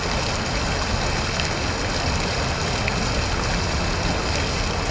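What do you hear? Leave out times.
Fountain water splashing and spilling steadily into its basin.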